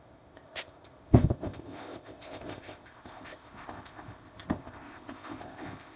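A single loud thump about one and a half seconds in, then the scraping, rustling and light knocks of a cardboard shipping box being handled.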